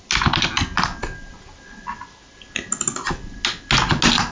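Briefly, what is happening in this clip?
Typing on a computer keyboard: quick runs of keystrokes broken by brief pauses.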